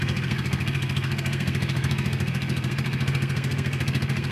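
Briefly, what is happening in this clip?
Engine of a motorized outrigger boat (pumpboat) running steadily under way: a constant low hum that doesn't change, with water splashing against the hull and outrigger.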